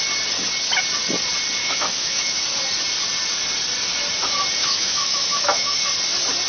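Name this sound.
hiss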